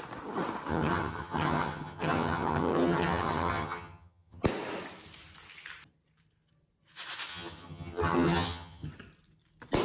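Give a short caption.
Filler beads and sprinkles emptied from balloons into a glass bowl of slime.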